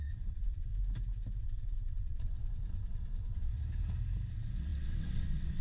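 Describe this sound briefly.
Polaris Ranger 570 UTV's single-cylinder engine running under load, heard from inside the cab, as the machine pushes snow with its front plow blade.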